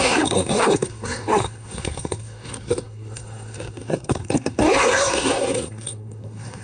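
Handling of a carp bivvy's door panel: tent fabric rustling and zips with scattered clicks. Two short sliding pitched sounds come in, one near the start and one around four and a half seconds in.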